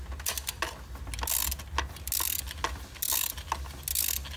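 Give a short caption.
A ratchet wrench clicking through a run of short strokes on a spark plug socket, tightening a new spark plug into a 2.7 V6 cylinder head, over a steady low hum.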